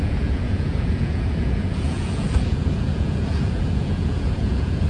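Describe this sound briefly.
Steady low rumble inside an Airbus A380's cabin as the aircraft taxis onto the runway.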